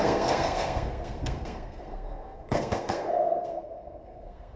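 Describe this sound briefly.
Airsoft guns firing in a plywood-walled indoor arena.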